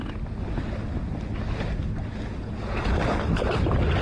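Wind on the microphone and water lapping at a kayak hull. About three seconds in comes a burst of splashing close beside the kayak as a released tautog hits the water and swims off.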